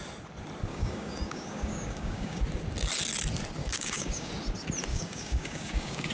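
A roll-up plastic fish measuring mat being unrolled and handled: soft knocks, with two short crackling rustles about two and a half and three and a half seconds in. Faint bird chirps in the background.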